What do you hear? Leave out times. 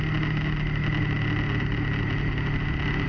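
Motorcycle engine running under way through curves, its pitch easing up and down as the rider rolls on and off the throttle, over continuous wind and road noise. A steady high whine sits on top throughout.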